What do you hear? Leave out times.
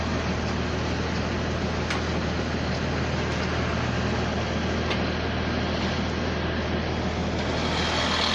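Diesel engine of a Blue Bird All American bus idling steadily, driving its air-conditioning compressor.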